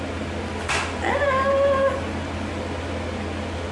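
A cat meows once, a single call lasting under a second that rises and then holds steady, just after a sharp click.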